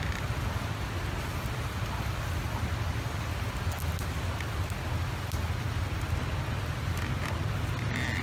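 Steady sizzle and hiss of a pig's head grilling, with a few sharp pops in the middle. Short duck-like calls come in near the end.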